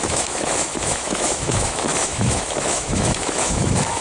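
Footsteps of a person running on a rough tarmac track, with low thumps coming in a steady rhythm.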